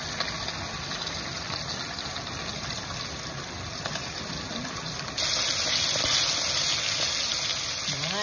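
Flour-dredged trout fillets frying in oil in a cast-iron Dutch oven on a camp stove: a steady sizzle that gets suddenly louder about five seconds in.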